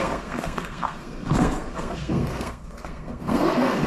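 Rustling of a winter puffer jacket and a bag being handled as the jacket is taken off, with one sharp bump about one and a half seconds in.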